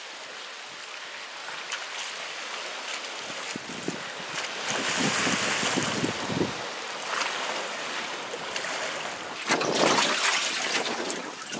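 Storm wind buffeting the microphone over choppy sea waves, with heavy gusts about five seconds in. Near the end, louder splashing of water close by.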